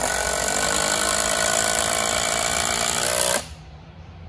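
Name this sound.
power drill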